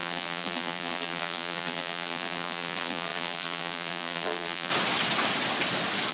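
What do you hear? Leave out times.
Heavy shower of ice pellets pelting down: a dense hiss studded with many sharp ticks of pellets striking.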